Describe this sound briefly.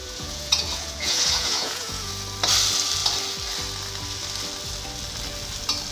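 Egg and garlic chives sizzling in hot oil in a wok while being stir-fried, with a spatula scraping and tapping against the pan at irregular intervals.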